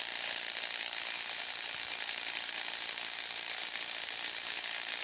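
Milwaukee FIW212 cordless impact wrench hammering steadily under load, a dense continuous rattle with a constant high whine, as it drives a fastener tight on a hydraulic torque tester.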